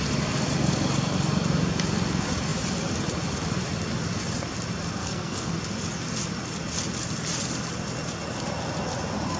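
Steady low outdoor rumble, a little stronger in the first two seconds, with a few faint crackles of dry leaves as the macaques move about.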